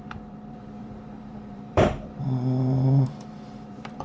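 A few keyboard and mouse clicks. About one and a half seconds in comes a man's sharp throat-clearing sound, the loudest thing here, followed by a short steady hum from his voice lasting just under a second. A faint low electrical hum runs throughout.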